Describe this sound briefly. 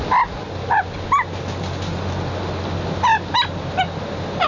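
Australian magpies calling while being hand-fed.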